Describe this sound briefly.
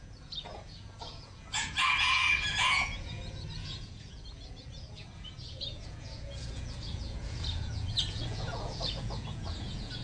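Red junglefowl calling.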